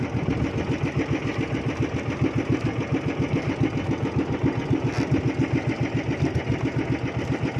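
Small fishing bangka's engine running steadily, an even chugging pulse of about five beats a second.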